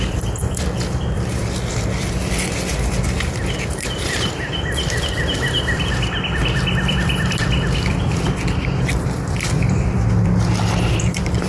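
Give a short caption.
Sugar snap pea vines and leaves rustling and crunching as they are handled by hand, with a couple of sharp snaps.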